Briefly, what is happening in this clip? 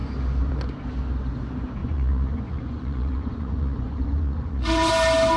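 Steady low rumble of outdoor background noise.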